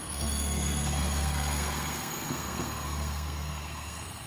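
Amagi Railway diesel railcar running its engine with a steady low drone, which swells about half a second in and then slowly fades.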